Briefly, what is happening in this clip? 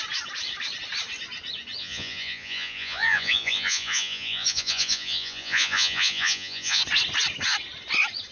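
Bird-luring recording of agitated drongo (srigunting) calls: dense, overlapping rapid chirps and whistles, with now and then a lower curved whistle, running on without pause.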